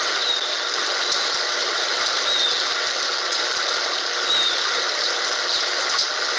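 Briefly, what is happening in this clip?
Steady, loud hiss of falling rain.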